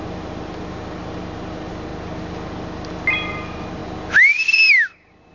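A person whistling loudly: a short steady note about three seconds in, then a louder whistle that sweeps up, holds its pitch and falls back, after which the sound cuts out abruptly.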